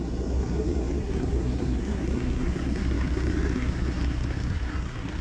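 Open safari game-viewing vehicle's engine running at low revs as it drives slowly up a grass track and passes close by, loudest about three and a half seconds in, then easing off.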